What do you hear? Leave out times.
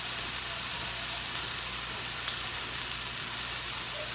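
Pork cutlets sizzling steadily in a frying pan.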